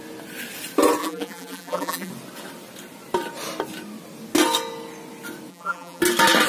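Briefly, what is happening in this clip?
Steel plate and snail shells knocking into a stainless steel pot, the pot ringing after each of several knocks.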